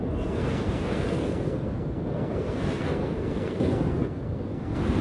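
Wind buffeting the microphone over the rush of water along the hull of a sailing yacht beating upwind through choppy sea. The hiss of the bow wave and spray swells three times.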